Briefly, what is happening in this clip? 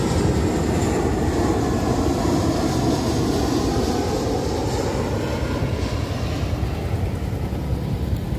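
Jet airliner climbing out after takeoff: a loud engine rumble with a slowly sweeping hiss over it, heard over rain and a running motorcycle.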